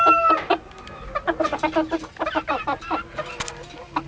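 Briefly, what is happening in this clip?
Chickens.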